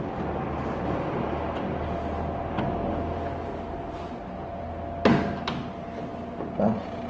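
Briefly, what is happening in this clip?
A white glazing-channel profile being pressed and worked into a drywall opening by hand.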